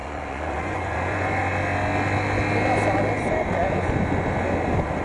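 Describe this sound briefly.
A small street motorcycle riding through town with wind rushing over the handlebar-mounted microphone.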